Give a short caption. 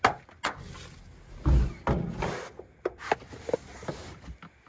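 Camping gear being unpacked and put together: fabric carry bags rustling, with irregular knocks, clinks and sharp clacks of metal poles and legs as an ultralight folding cot is assembled.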